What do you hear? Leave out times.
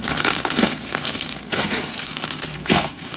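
Thick clay slime being squished and kneaded by hand, giving dense crinkly crackling and sticky tearing.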